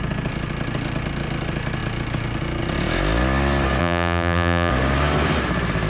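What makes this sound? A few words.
snowmobile engine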